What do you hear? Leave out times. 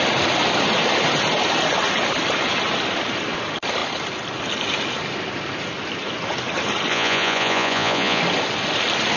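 Steady rushing road and tyre noise heard from inside a moving car, swelling and easing several times as the car speeds up, slows and passes traffic.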